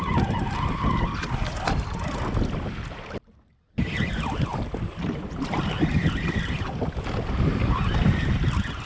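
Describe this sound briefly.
Wind buffeting the microphone over choppy sea water around a fishing jetski.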